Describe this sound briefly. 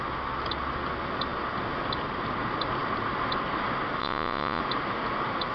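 Steady road and engine noise of a moving car, heard inside the cabin.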